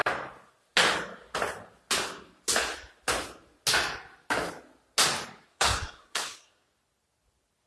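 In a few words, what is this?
footsteps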